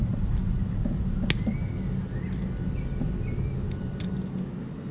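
A few sharp clicks from hand tools working a spark plug wire terminal: one about one and a half seconds in, then two in quick succession about four seconds in, over a steady low hum.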